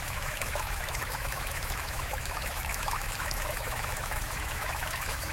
Oakville, Ontario Canada - Stream and Noise Pollution